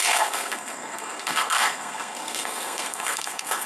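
Knife cutting and peeling the fibrous outer layers off the heart of a cabbage palm (swamp cabbage), the layers crackling and tearing. There are two louder strokes, one near the start and one just before halfway, then a run of small crackles near the end.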